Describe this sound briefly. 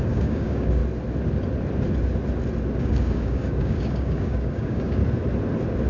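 Passenger train running along the line, heard from inside the carriage: a steady loud rumble of wheels on track.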